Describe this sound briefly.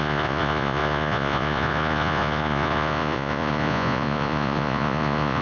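Massey Ferguson 4355 tractor's diesel engine running while driving across a field, heard from the bonnet.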